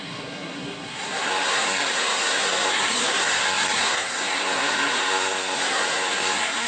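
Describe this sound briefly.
TIG welding arc on the steel hull plating.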